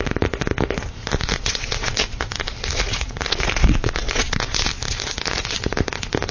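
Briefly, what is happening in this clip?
Close-up crackling and crinkling from a chocolate bar being handled and broken next to the microphone as an ASMR trigger: a dense, unbroken run of small crackles and clicks.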